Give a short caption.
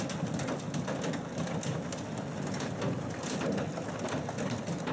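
Hail pelting down with rain: a dense, loud clatter of many hailstones striking hard surfaces.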